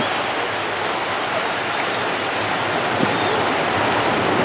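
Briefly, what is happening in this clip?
Steady rush of wind over a choppy sea.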